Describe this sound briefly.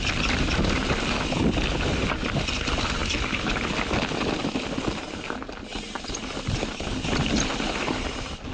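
Ibis Ripmo v2 mountain bike descending a dirt and rocky trail: a steady rush of tyre noise with frequent clacks and rattles from rocks and the bike.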